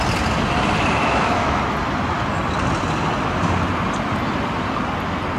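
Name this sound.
traffic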